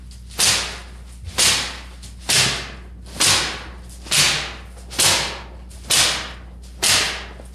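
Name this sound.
palm fronds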